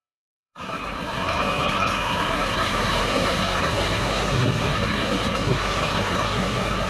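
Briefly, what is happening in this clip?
John Deere 9300T track tractor's six-cylinder turbo diesel running steadily.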